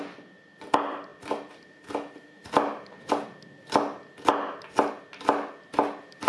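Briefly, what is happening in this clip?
Stainless-steel kitchen knife slicing a carrot into thin strips on a wooden cutting board, each cut ending in a knock of the blade on the board.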